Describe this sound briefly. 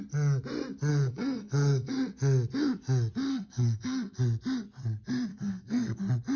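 Donkey braying: a long string of hee-haws in a steady rhythm, wheezing in-breaths alternating with honking out-breaths.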